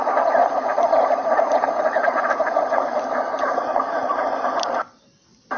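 Flock of northern shoveler ducks calling, a dense, continuous chatter of short calls. It cuts out briefly about four and a half seconds in, then resumes.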